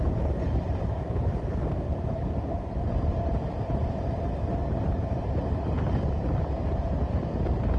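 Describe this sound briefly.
TCDD DE 24000 diesel-electric locomotive running steadily with a steady whine, heard from an open coach window along with the rumble of the train's wheels on the rails.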